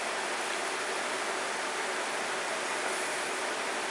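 Steady faint hiss with nothing else happening: room tone and microphone noise of a home recording.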